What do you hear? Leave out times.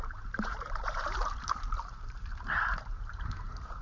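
Creek water splashing and trickling as a hooked freshwater drum (sheephead) is lifted and handled at the surface.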